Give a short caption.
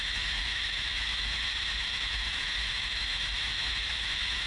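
Steady wind rush on the microphone and road noise from a touring motorcycle at cruising speed, with a low rumble underneath and no clear change in engine pitch.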